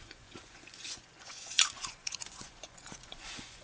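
Close-miked chewing and biting of a crisp homemade chicken quesadilla: many small mouth clicks and crackles, with one louder crunch a little under two seconds in.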